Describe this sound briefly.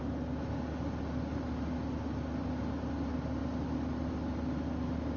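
Heil 5000 rear loader's hydraulic packer running a compaction cycle on Christmas trees: a steady hydraulic whine over the truck's running engine.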